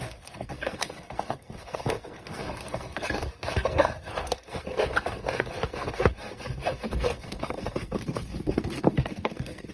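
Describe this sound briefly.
A diamond painting canvas with its plastic cover film being handled and rolled backwards to flatten it: continuous crinkling and scraping with many small crackles.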